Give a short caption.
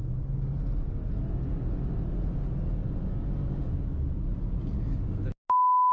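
Subaru Forester SJG's turbocharged flat-four engine running under load, its revs rising and falling as it is driven hard.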